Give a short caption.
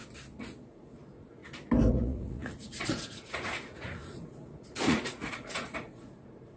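Eating sounds: a fork clicking and scraping against a ceramic bowl of pancit canton noodles, with slurping and chewing in between.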